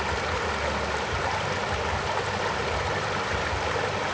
Next to the stream, Small tribe, The frogs chirp, Dog barking
Zoom H2n MS+XY +Sptial Audio